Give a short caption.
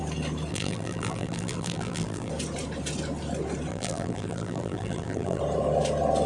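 Steady low drone of engine and road noise from a vehicle travelling at highway speed beside a large semi-trailer truck, with scattered light clicks.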